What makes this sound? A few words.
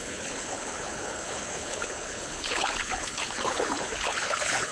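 water splash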